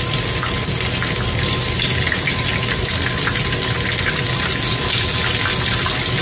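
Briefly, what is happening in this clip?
Breaded chicken strips frying in shallow oil in a deep sauté pan: a steady sizzle with many small crackling pops.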